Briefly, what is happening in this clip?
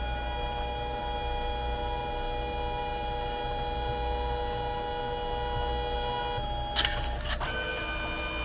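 Canon Selphy CP1300 dye-sublimation photo printer printing.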